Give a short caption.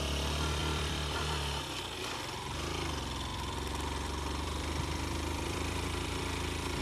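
Single-cylinder motorcycle engine running steadily under way, with rushing noise over it.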